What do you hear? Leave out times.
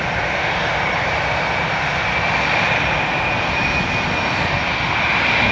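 Jet2 Boeing 737-300's CFM56 turbofans on final approach, a steady jet roar with a high fan whine that holds, dips and climbs again as the plane draws near.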